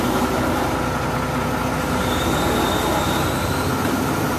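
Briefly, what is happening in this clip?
A truck-mounted crane's engine and hydraulics running steadily while it hoists a load.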